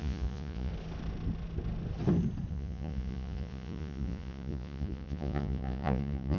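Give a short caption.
Wind rumbling on the microphone aboard a small boat.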